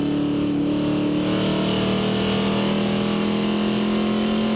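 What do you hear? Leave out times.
Race car engine heard from inside the cockpit of a Dare Stock car at racing speed.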